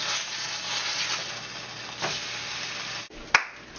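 Baloney slices sizzling in a hot metal skillet, a steady hiss of frying. About three seconds in it drops suddenly to a quieter sizzle, with a single sharp click just after.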